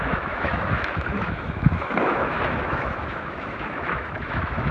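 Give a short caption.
Choppy waves splashing and washing against shoreline boulders, with wind buffeting the microphone in uneven gusts.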